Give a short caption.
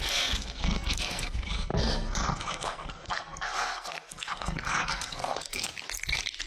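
A domestic cat chewing and tearing at a chunk of raw meat: rapid, irregular wet smacks and bites, with animal vocal sounds mixed in.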